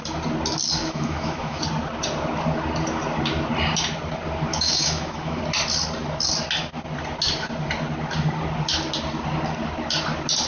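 Wrench and bolts clinking against the Honda XR50's metal exhaust header and frame as the 10 mm exhaust bolts are undone: scattered, uneven metallic clinks over a steady low hum.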